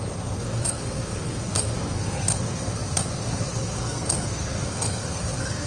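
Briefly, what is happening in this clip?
Insects calling as the sky darkens at the eclipse: a steady high insect hiss.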